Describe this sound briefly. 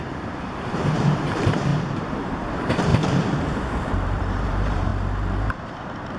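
Metro-North commuter trains running past on the rails: steady rolling wheel-and-rail noise that changes abruptly a few times between passing trains.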